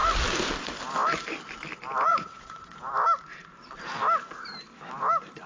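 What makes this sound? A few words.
goose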